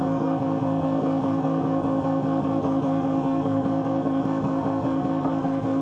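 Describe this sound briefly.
Pickup truck's engine held at high revs during a burnout, spinning its rear tyres in heavy smoke.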